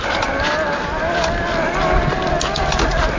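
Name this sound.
e-bike motor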